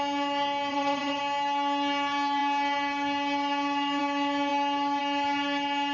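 Indian Railways locomotive horn sounding one long, steady, loud blast on a single pitch.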